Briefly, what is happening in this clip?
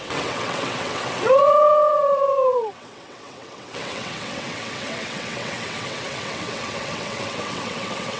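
A mountain stream rushing and splashing over rocks in a steady wash.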